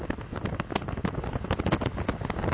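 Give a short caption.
Wind rushing and buffeting against the microphone of a moving car, over low road and engine noise.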